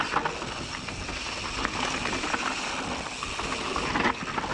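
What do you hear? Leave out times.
Yeti SB150 enduro mountain bike descending a dirt trail at speed, with wind rushing over a chest-mounted camera's microphone. The tyres roll over dirt and leaves while the bike knocks and rattles over bumps.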